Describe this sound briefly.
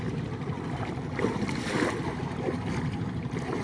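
Water splashing and swishing as a person wades through waist-deep river water.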